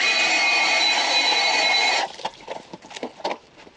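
Small electric pressure washer running with a steady whine over the hiss of its spray, cutting off abruptly about two seconds in; a few faint clicks follow.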